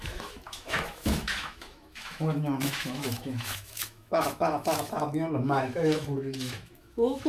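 People talking, in speech the recogniser did not transcribe, with one sharp knock a little under one and a half seconds in.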